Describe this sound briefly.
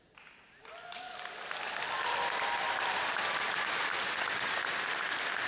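Audience applauding.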